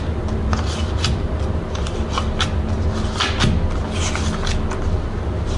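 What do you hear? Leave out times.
Stacks of euro banknotes handled and flicked through by hand: irregular crisp paper rustles and snaps, sometimes in quick clusters, over a steady low hum.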